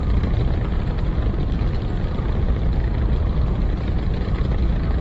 臺灣大學, Zhoushan Rd., Da’an Dist., Taipei City - Follow front trunk
From the MRT station, Starting from the main road, walking into college, Walking across the entire campus
Taipei City, Taiwan, July 2015